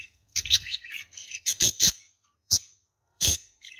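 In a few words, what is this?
budgie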